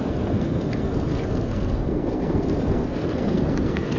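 Wind buffeting the microphone over the wash of surf running up the sand, a steady loud rush with most of its weight low down. A few faint clicks come in near the end.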